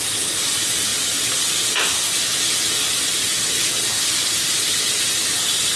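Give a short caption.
Electric blender running as it blends a protein shake.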